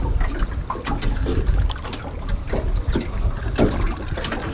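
Wind rumbling on the microphone and water lapping against a small boat's hull, with scattered small clicks and knocks.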